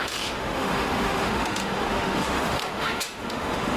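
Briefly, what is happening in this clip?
Plastic hardware bag rustling as small nuts and screws are handled, with light clicks and clinks of the small metal parts.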